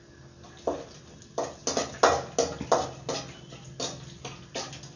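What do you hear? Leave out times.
A perforated metal ladle scraping and clinking against a metal kadai, stirring cashews and whole spices in hot oil.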